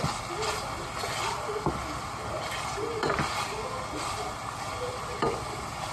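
Bacon sizzling as its fat renders in a stainless steel pot, stirred with a wooden spoon. The spoon knocks sharply against the pot four times, loudest about two and a half seconds in.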